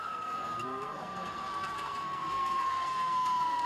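Zip-line trolley pulleys running along the steel cable, giving one continuous whine that slowly falls in pitch and grows a little louder.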